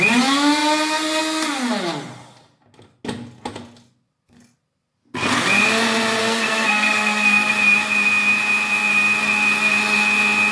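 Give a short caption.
Electric blender motor running, most likely blending strawberries for juice. It runs in three bursts: a short one that spins up and winds down.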